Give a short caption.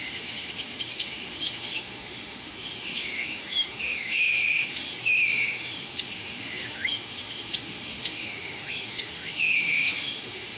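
Wild bush ambience: a steady high-pitched insect drone, with birds chirping and calling on and off.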